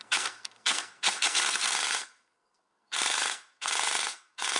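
Electric airsoft AK (AEG) firing full-auto: several bursts of rapid buzzing fire, two brief ones, then one lasting about a second, a silent gap of about a second, and three more, the last about a second long. The gearbox shimming sounds very good.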